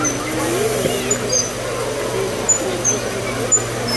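Outdoor ambience of scattered short, high-pitched chirps, a few each second and some dropping slightly in pitch, over a steady low hum and a faint murmur of distant voices.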